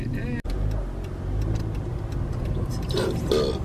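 Steady low rumble of road and engine noise inside a moving car's cabin, with brief voices near the start and about three seconds in.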